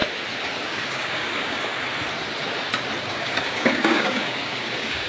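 A wok of bamboo-shoot curry boiling over a wood fire: a steady bubbling hiss, with a few light clicks and a brief louder sound about four seconds in.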